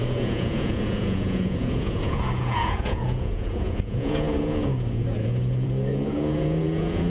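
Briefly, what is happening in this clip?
BMW 320/6 straight-six engine under hard driving, heard from inside the cabin.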